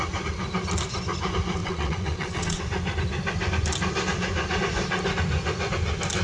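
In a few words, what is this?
steam locomotive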